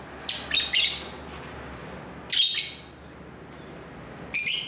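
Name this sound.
lovebird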